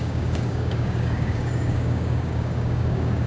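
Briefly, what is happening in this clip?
Steady low rumble of city street ambience and distant traffic.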